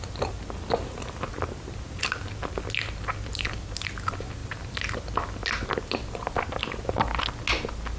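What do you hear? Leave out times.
Close-miked chewing of soft cream-cheese-filled injeolmi rice cakes, with many small, irregular mouth clicks.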